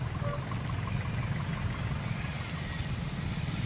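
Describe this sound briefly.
Motorcycles and auto-rickshaws passing over a road bridge, heard as a steady low rumble with a few faint engine tones.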